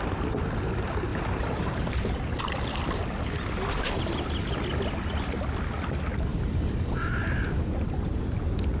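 Steady low wind and water noise around a small inflatable boat on the river, with a few light clicks in the first half and a brief higher-pitched sound about seven seconds in.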